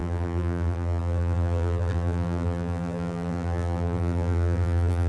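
A steady low machine hum with an even hiss over it, unchanging throughout.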